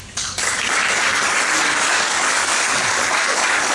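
Audience applause: a few scattered claps at first, then swelling about half a second in to full, steady clapping.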